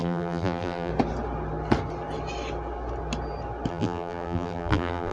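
Plastic DVD cases handled by hand: scattered clicks and taps as a case is opened, the disc shown and the case shut, with a sharper click near the end, over a faint steady hum.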